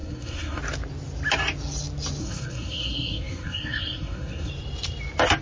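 Garden shears snipping twice, with a short sharp click about one and a half seconds in and a louder one near the end. Faint bird chirps come in between, over a steady low background hum.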